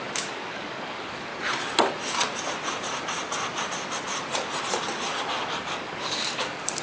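Sheets of construction paper in a pad being turned over by hand: soft rustling and rubbing of paper against paper, starting about one and a half seconds in, with a light slap of a sheet soon after.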